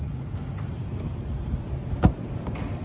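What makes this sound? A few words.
scooter engine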